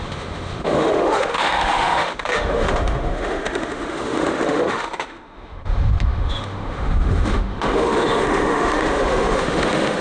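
Skateboard wheels rolling, with a brief lull about halfway through, then a sharp clack and heavier rolling.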